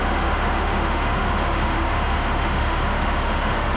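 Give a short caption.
Diesel semi-truck engine idling steadily.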